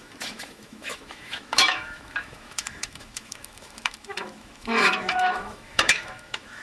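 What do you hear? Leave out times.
A Charles D. Holmes duplex steam feedwater pump running with loud steam hiss and gushing water, just after being primed.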